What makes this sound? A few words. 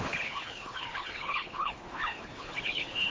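sound effect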